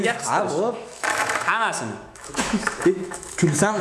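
Speech only: men's voices talking and calling out.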